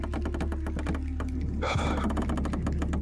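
Rapid, even mechanical-sounding clicking, over a steady low drone, with one short louder hit about halfway through.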